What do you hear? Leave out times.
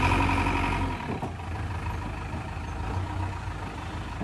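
JCB 3DX backhoe loader's diesel engine running steadily, revving up louder at times as the hydraulics work the arm and loader.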